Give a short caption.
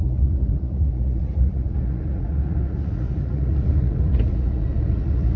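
Steady low rumble of a car's engine and tyres on a snowy road, heard from inside the moving car's cabin.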